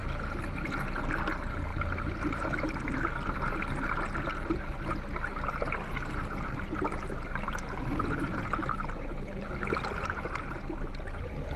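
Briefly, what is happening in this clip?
Underwater water noise: lake water rushing and gurgling past an underwater camera, with a steady low hum underneath.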